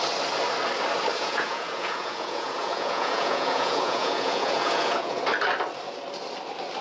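Gas wok burner running steadily under a hot wok. Water ladled into the wok sizzles and a bamboo wok brush scrapes the metal as the wok is rinsed and scrubbed, with a short clatter about five and a half seconds in.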